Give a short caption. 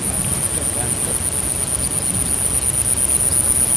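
Insects trilling.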